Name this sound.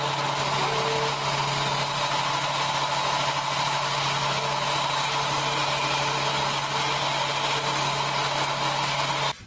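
disc sander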